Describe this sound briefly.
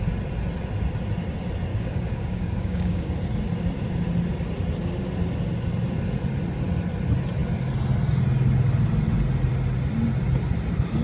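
Car engine and road noise heard from inside the cabin while driving.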